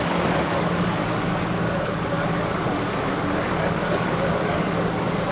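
Steady low machine drone under a constant wash of outdoor noise, with no changes or sudden sounds.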